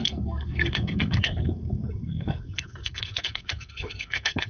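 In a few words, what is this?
hand tools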